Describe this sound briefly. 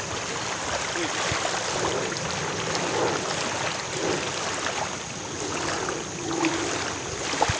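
Small waves on a reservoir lapping irregularly at the shore.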